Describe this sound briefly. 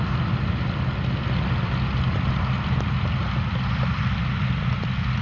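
North American Harvard's nine-cylinder Pratt & Whitney R-1340 radial engine running throttled back as the plane lands and rolls out, a steady low rumble with a rapid, uneven beat.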